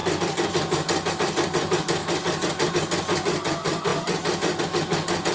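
CNY E900 computerized embroidery machine stitching a test design at raised speed, its needle going in a rapid, even rhythm. The machine is running smoothly, with no trouble.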